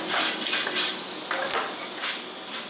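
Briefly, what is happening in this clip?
Solid wood chair-seat blank being slid, lifted and knocked against a plywood saw jig, with scraping and rubbing as a hand brushes sawdust off the freshly scooped seat. Many short clicks and knocks.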